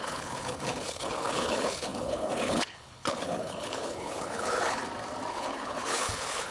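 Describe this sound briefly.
Skateboard wheels rolling on asphalt.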